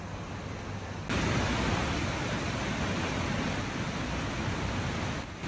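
Floodwater rushing through open dam spillway gates: a steady, even rush that jumps louder about a second in and falls away near the end.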